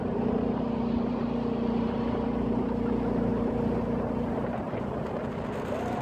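Jetboat engine running steadily at speed, a loud even hum over the rush of water and wind. About four and a half seconds in, the engine tone fades under a rougher rush of water as the boat swings into a hard turn.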